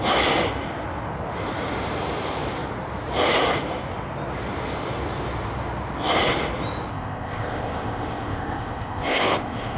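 A person breathing out hard four times, about every three seconds, with softer, longer in-breaths between. The breathing is paced to shoulder raises and drops in a qigong warm-up: in on the shrug, out as the shoulders fall. The last out-breath is the loudest.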